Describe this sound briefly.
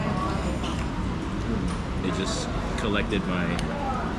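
Eating-house ambience: background chatter of other diners over a steady low rumble, with occasional sharp clicks as crab shell is picked apart at the table.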